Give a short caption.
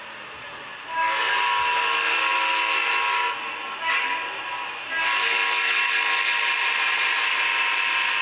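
A freight train rolling past.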